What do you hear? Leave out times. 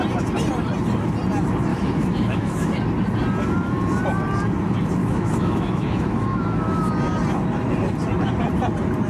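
Steady, unbroken jet engine and airflow noise heard from inside an airliner's cabin as it descends on approach to land, strongest in the low range.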